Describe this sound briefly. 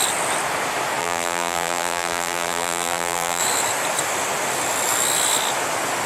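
Rural outdoor ambience.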